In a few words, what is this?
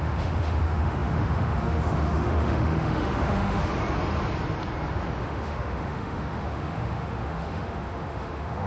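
vehicle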